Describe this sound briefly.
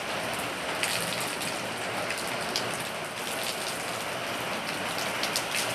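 Rain shower falling steadily: an even hiss with many separate drops and drips tapping.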